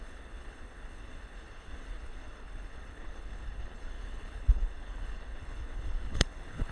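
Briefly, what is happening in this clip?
Uneven low rumble of handling and wind on a hand-carried camera's microphone while walking along a steel-grate suspension bridge.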